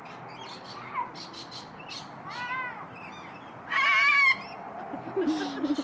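White cockatoo calling: a short rising-and-falling call about two seconds in, then a loud, harsh squawk of about half a second a little later. Short clicks are scattered around the calls.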